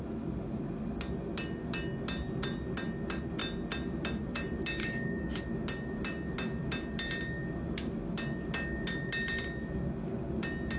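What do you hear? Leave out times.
Hand hammer striking a red-hot steel bar on an anvil in quick ringing blows over a steady low hum.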